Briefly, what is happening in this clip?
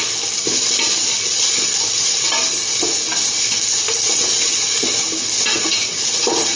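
Onion slices sizzling as they sauté in hot oil in a metal pan. A stirring utensil scrapes and taps against the pan over and over as they are mixed.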